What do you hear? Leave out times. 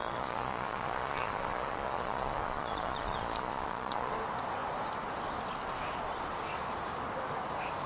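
Steady outdoor background hiss.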